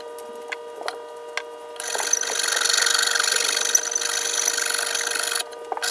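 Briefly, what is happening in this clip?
Quick, short strokes of a small hand plane shaving a wooden hammer-handle blank clamped in a vise.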